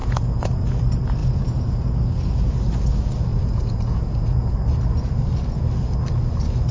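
Steady low rumble of distant traffic, with a thin, steady high-pitched tone above it and a few light clicks.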